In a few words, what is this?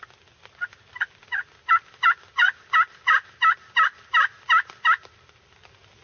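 turkey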